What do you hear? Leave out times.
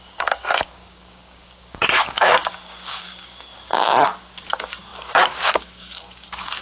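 Fart sounds played back from a cassette tape recording.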